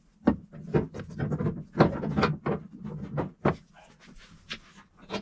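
Irregular metallic knocks and clicks as a horn on a welded steel bracket is handled, set in place and bolted into a car's engine bay.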